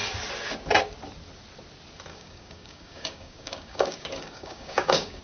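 Scattered light clicks and knocks of the heater cover and its wiring being handled against the tumble dryer's metal back panel: about half a dozen short taps, with quiet between them.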